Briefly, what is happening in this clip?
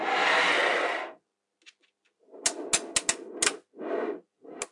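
Small magnetic balls clicking sharply as they snap onto each other, dozens of separate clicks at uneven intervals.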